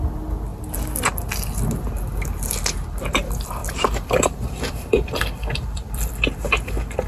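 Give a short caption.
Close-up chewing and biting of sauced fried chicken wings: scattered faint wet mouth clicks and crunches.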